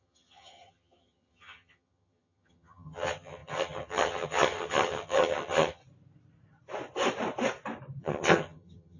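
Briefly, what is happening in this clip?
Handsaw cutting through a green bamboo pole.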